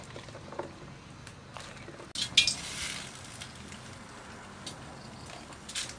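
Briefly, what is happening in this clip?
Chopped vegetables tipped from a plastic basket into a metal soup pot: scattered light clinks and knocks.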